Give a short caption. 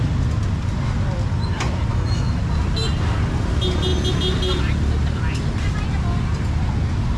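Roadside street traffic: a steady rumble of motorbike and car engines going by, under background voices.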